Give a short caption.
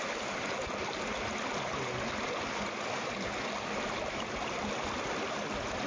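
Small mountain stream rushing over a low rocky cascade into a pool, a steady, loud water noise.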